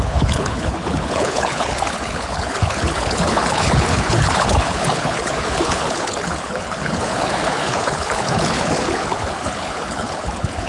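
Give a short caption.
Steady rush of a fast-flowing, high river, with an elephant splashing as it wades through the water.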